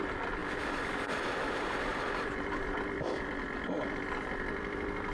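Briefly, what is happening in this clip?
Babetta 210 moped's 50 cc two-stroke single-cylinder engine running steadily while riding along a dirt forest track, with three short knocks.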